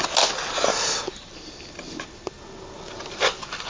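Aerosol contact-cleaner spray hissing in a short burst of under a second, starting about half a second in, then a few faint clicks of handling.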